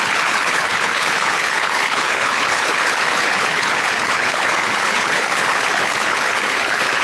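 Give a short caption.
Audience applauding.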